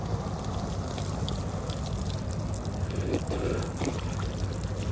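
Swimming-pool water splashing and trickling, a steady wash dotted with many small, sharp splashes.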